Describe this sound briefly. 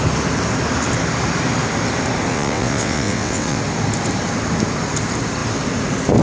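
Steady road traffic noise from passing cars.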